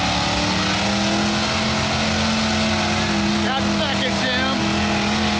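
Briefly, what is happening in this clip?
Mega mud truck's engine revved hard over and over as its big tires spin through deep mud, the pitch rising and dropping back about half a dozen times.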